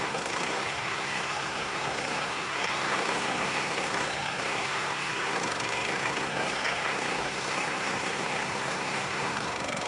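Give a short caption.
Small gasoline engine of a cable tool well drill rig running steadily as it powers the rig's hydraulics.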